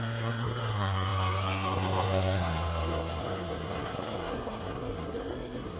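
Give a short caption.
A vehicle passing on the wet road outside.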